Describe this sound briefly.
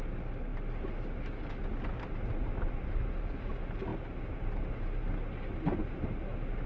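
Jeep engine running at low revs in first gear, heard from inside the cabin as it creeps down a rough track, with a few knocks from the body and suspension over the ruts.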